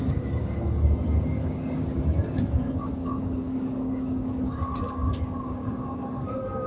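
Interior running noise of an Alexander Dennis Enviro400 double-decker bus on a Trident 2 chassis: the engine and drivetrain run with a steady hum and a held whine, and a few sharp rattles come about five seconds in.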